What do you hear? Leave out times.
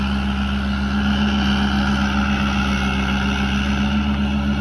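Fiat 640 DT tractor's four-cylinder diesel engine running steadily under load while pulling a reversible plough through the soil.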